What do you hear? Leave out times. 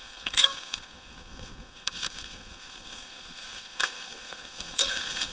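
Long-handled loppers working on thin coppiced branches: about half a dozen sharp metallic clicks and snaps of the blades and joints.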